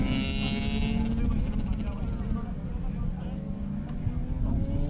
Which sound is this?
Soundscapes > Other
Supermoto Polish Championship - May 2025 - vol.12 - Racing Circuit "Slomczyn"
Recorded on TASCAM - DR-05X; Field recording on the Slomczyn racetrack near Warsaw, PL; Supermoto Championship.
smolczyn, warszawa, race, supermoto, racetrack, motorcycle, moto, motocross, engine, motor